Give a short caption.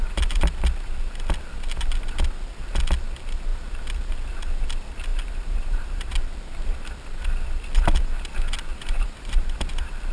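Muffled low rumble and knocking from a body-mounted action camera moving along a rocky gravel trail, with irregular crunches and clicks from travel over the loose stones.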